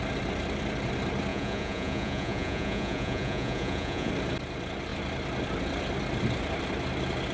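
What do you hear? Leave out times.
Heavy engines running steadily, a low hum under a constant rushing noise.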